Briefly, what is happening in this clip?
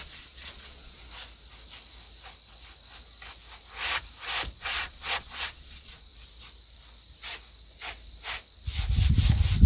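A brush scrubbing a finish onto rough log wood in quick, short rasping strokes.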